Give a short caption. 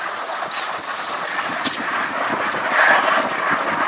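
Jet noise from an Airbus A330-300's two Rolls-Royce Trent 700 turbofans on final approach: a steady rumble that grows louder as the airliner comes nearer.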